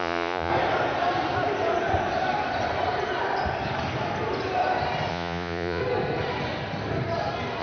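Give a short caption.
Live indoor basketball game: a basketball being dribbled on a hardwood court with sharp bounces, under steady overlapping crowd chatter and shouts from spectators, all echoing in a large gym.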